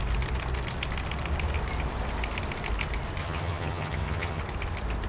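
Small desktop PC running just after power-on: a steady low hum with fast, faint, irregular ticking over it.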